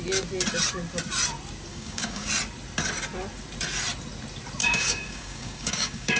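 A utensil stirring and scraping in a cooking pot of sizzling food, in irregular strokes one or two a second. Twice near the end a stroke gives a short metallic ring.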